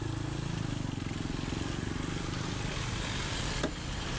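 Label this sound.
traffic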